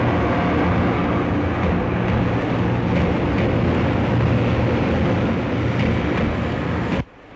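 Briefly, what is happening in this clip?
0 Series Shinkansen departing.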